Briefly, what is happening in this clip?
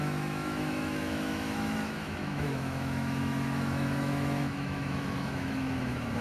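BMW 325i E30's M50B25 2.5-litre straight-six engine pulling hard, heard from inside the cabin. Its pitch rises under throttle and breaks and recovers several times as gears change.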